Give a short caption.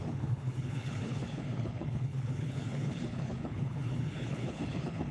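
Electric locomotive hauling a train of double-deck passenger coaches running past on the track: a loud, steady noise of the train and its wheels on the rails.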